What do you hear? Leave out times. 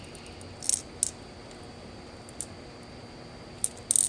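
Hard plastic crankbait lures and their treble hooks being handled: a few sparse light clicks and rattles.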